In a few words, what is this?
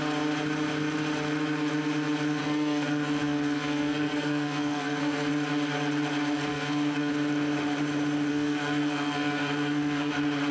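multirotor drone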